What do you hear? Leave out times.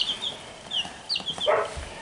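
Baby chicks peeping.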